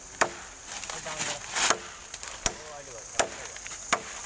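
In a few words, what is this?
wood chopping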